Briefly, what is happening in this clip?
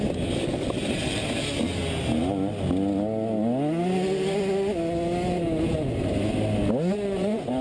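KTM 125 SX two-stroke motocross bike's engine revving hard, its pitch climbing in repeated sweeps as the rider accelerates through the gears and dropping back between them, heard from a helmet-mounted camera.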